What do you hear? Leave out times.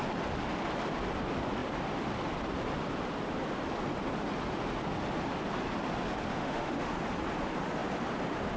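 A mountain river rushing steadily.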